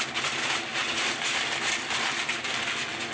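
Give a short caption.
Aluminium foil crinkling and crackling as it is crumpled tightly around grilled steaks by hand, wrapping them to rest. A faint steady hum runs underneath.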